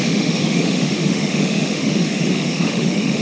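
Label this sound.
gas stove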